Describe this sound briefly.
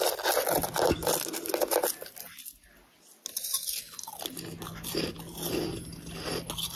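Close-miked crunching and chewing of freezer and humidifier frost (soft ice shavings) in the mouth.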